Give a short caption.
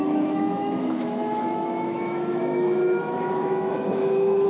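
A JR Kyushu 305 series EMU's Toshiba VVVF inverter and permanent-magnet synchronous traction motors whining from under the car, several tones climbing slowly and steadily in pitch as the train accelerates.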